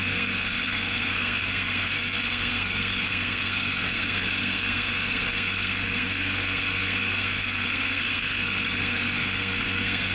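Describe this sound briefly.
Propeller aircraft's engine running steadily in flight, a constant drone under loud rushing air noise on the wing-mounted camera.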